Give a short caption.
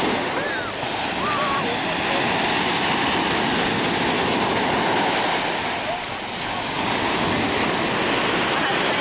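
Small Gulf surf breaking and washing up onto a sandy beach.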